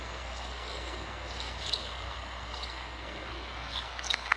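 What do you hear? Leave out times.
Street traffic.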